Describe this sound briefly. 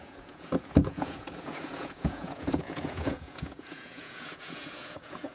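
Rummaging through plastic containers and bags on a shelf: irregular knocks, clicks and rustling.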